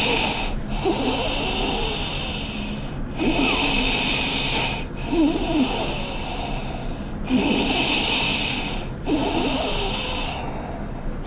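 A boy's laboured, wheezing breathing during an asthma attack, with squeaky, whistling in-and-out breaths about once every two seconds.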